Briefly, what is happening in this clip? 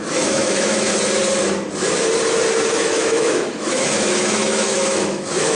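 Flat-bed screen printing machine's motor-driven squeegee carriage stroking back and forth across the screen in bi-directional printing.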